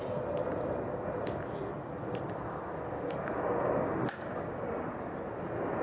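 Metal-tapped heels of a Tomb of the Unknown Soldier sentinel's dress shoes clicking on the stone plaza in slow, measured steps, about one a second, with a sharper, louder heel click about four seconds in as he halts at attention.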